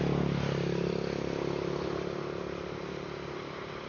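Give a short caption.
Motor vehicle engines passing by.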